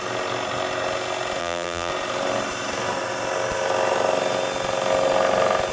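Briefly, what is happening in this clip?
Sherline vertical mill running steadily while a radius-corner end mill plunge-cuts the webs of a vise.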